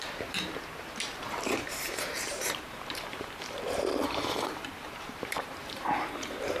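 Close-miked chewing and biting of chicken momo dumplings, a string of short, irregular wet clicks and smacks.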